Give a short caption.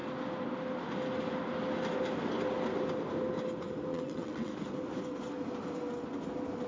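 VL80K electric locomotive passing at the head of a freight train.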